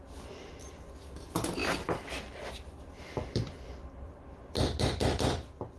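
Small hammer striking the bearing and axle of a Xiaomi M365 scooter's rear wheel, held in the hand: one sharp metallic tap, then four quick strikes in under a second. Before that come a few clinks of metal tools being handled.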